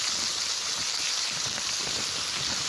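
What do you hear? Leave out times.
Chopped chicken fillet and champignon mushrooms sizzling in oil in a frying pan: a steady hiss with scattered small pops and crackles.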